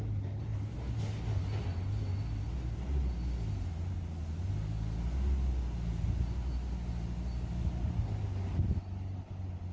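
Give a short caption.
Two coupled Class 66 diesel locomotives running light, their two-stroke V12 engines giving a steady low sound that grows louder as they approach and reach the listener.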